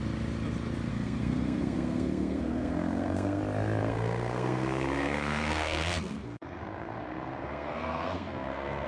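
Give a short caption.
Bajaj Pulsar's single-cylinder engine breathing through a small aftermarket Akrapovic-style GP silencer, idling and revved in several short blips.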